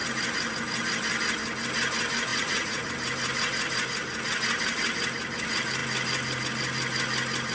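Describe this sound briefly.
Oneway wood lathe starting up and turning a blank while a Forstner bit in a tailstock drill chuck bores out its centre.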